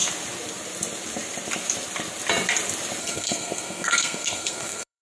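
Medu vadas of black urad dal batter sizzling as they deep-fry in hot oil in a metal kadai, with a few sharp clinks and scrapes of a metal slotted spoon against the pan as they are turned. The sound cuts off abruptly near the end.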